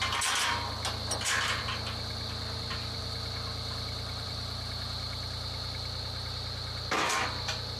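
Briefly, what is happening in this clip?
The REX 1050 log saw's engine runs steadily with a steady high whine while its hydraulic log deck folds up. Several short, loud bursts of noise break through as the deck sections move.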